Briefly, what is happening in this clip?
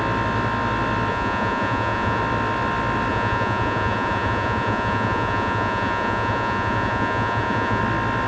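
Heat pump running: a steady mechanical drone with an even, high whine that does not change.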